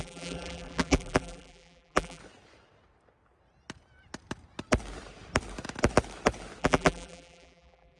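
Winda Pulse Pounder salute cake firing: a rapid, irregular string of sharp aerial bangs (reports, with no colour effects), with a lull of about a second partway through before a denser run of bangs.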